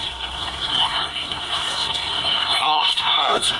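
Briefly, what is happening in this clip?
Audio from a small portable TV receiver's speaker: the broadcast sound cuts out as the set searches for the channel.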